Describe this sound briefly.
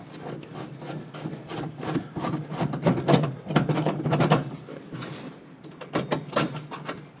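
A Phillips screwdriver backing out screws from the sheet-metal burner mount in a gas oven floor: faint, irregular metal clicks, ticks and scrapes as the screws turn and parts are handled.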